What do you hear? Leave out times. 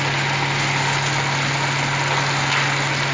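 Lamb, onion and tomato sizzling as they fry in a metal pot on a gas stove, over a steady low mechanical hum, with a few faint ticks.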